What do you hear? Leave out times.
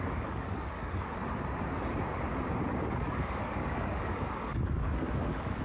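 Military jet aircraft flying over in formation, a steady, even jet roar.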